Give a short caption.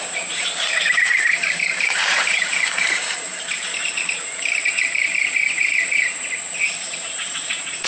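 Tropical forest insects keep up a steady high-pitched drone, broken by three short bursts of rapid chirping trills.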